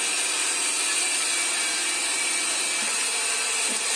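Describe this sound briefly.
Steady machine-shop din of pipe chamfering machines running, with a few held tones and occasional sharp metallic knocks.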